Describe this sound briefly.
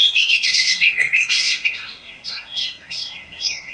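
Oriental magpie-robin (kacer) singing a varied run of whistles, chirps and fast trills in phrases broken by short pauses.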